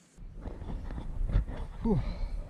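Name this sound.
insects, wind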